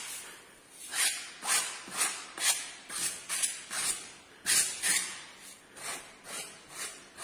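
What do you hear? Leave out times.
Paint being rubbed and smeared across a painting board by hand.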